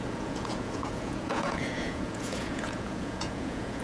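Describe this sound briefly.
Water draining from a spill-resistant computer keyboard, dripping and trickling into a glass baking dish below, with scattered small drip ticks.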